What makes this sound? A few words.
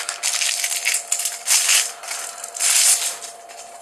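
packaging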